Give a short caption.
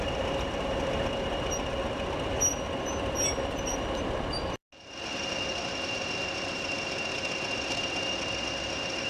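Diesel locomotive running with a steady high-pitched whine over a low rumble.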